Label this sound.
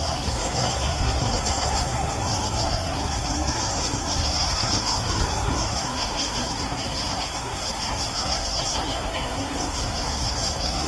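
insects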